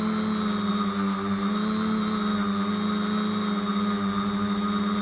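Brushless motors and propellers of a 450-size quadcopter, heard through its onboard keychain camera. They make a steady, loud hum whose pitch rises slightly twice.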